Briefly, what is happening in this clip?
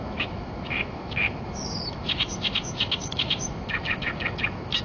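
Oriental reed warbler singing.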